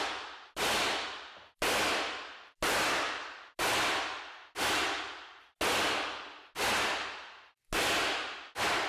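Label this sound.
confetti cannon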